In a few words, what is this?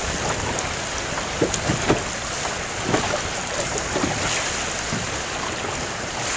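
waves on hull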